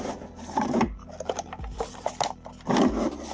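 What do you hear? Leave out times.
Hard plastic video cassette case being handled and slid over cardboard.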